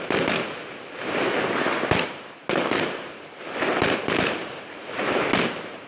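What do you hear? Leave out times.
Multi-shot skyshot aerial fireworks cake firing.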